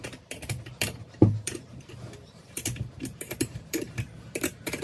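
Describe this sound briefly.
Small metal clicks, taps and clinks of bolts and clamp plates being fitted and tightened by hand on a turbocharger's housings.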